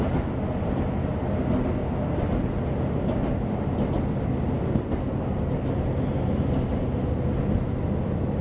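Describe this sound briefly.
Diesel railcar heard from inside the passenger car while running, with a steady low engine drone and wheel-on-rail noise.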